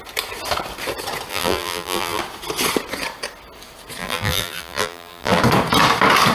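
Cardboard box packaging and paper being handled and pulled out of a box: scattered light taps and rustles, with a louder stretch of cardboard and paper rustling lasting about a second, a little past the middle.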